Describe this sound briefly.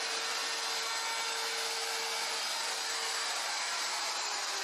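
Handheld router with a flush-trim spiral bit running at full speed, trimming the glued top edge of an MDF cabinet flush with the sides, with a steady high whine.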